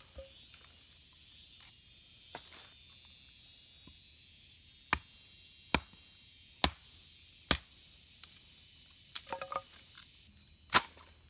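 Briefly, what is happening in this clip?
Axe blows splitting an upright log of firewood.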